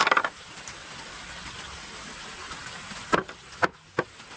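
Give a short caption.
Machete blade chopping and splitting bamboo on a wooden block: irregular sharp knocks and cracks, often several in quick succession.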